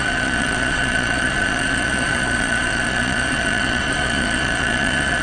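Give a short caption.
Steady helicopter noise: a constant engine drone with several high whining tones that do not change.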